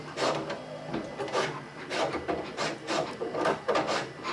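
Bambu Lab H2C 3D printer's hotend rack and toolhead running a pick-and-place test: quick motor moves with a string of clicks and knocks, about two a second, as the induction hotend holders shift, over a faint low hum.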